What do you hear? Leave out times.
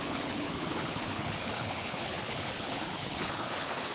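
Pea-sized hail and heavy rain pouring down on trees, ground and yard, a loud steady hiss.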